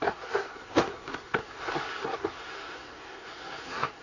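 Cardboard shipping boxes and books being handled on a table: a string of light knocks and taps with soft cardboard rustling in the middle, and a sharper knock near the end.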